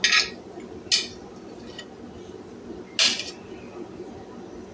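Metal kitchen tongs clicking as chicken wings are picked up: a quick double click just after the start, a single click about a second in, and the loudest click about three seconds in.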